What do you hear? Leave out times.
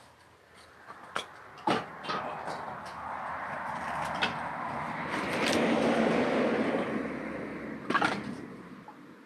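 Split firewood knocking against wood as pieces are stacked onto a woodpile: a run of sharp, irregular knocks.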